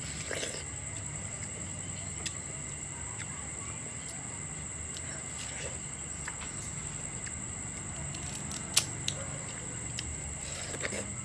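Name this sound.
eating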